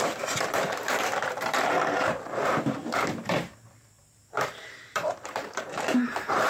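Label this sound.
plastic packaging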